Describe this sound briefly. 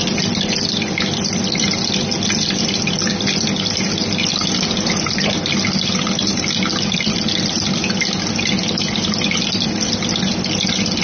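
Reef aquarium water trickling and dripping steadily, a dense fizz of small splashes, with a steady low hum beneath it.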